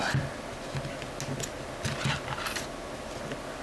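A handful of light, irregular clicks and taps as a thin metal tool tip presses along a metal LED backlight strip, seating it flat on the reflector; the most prominent clicks come about a quarter second in and just past two seconds.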